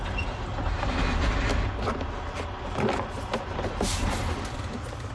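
A plastic steering column cover being handled and fitted back into place, giving a few sharp knocks and clicks around the middle, over a steady low rumble.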